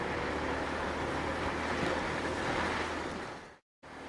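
Wind rush and road noise on the microphone of a moving Sinnis Shuttle scooter, with the scooter's engine droning low beneath. About three and a half seconds in, the sound briefly drops out and comes back.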